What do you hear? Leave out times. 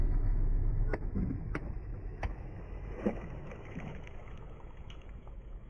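A car tyre rolls slowly over water-filled balloons, bursting them and splashing water, over a steady low rumble from the car.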